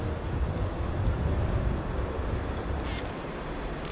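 Outdoor background: a steady low rumble, with a couple of faint short calls about a second in and about three seconds in.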